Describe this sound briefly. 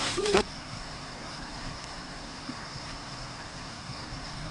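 A steady, high-pitched insect drone over an even forest background.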